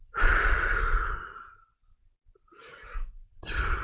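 A person sighing heavily into a microphone, one long breathy exhale about half a second in, then two shorter breaths near the end.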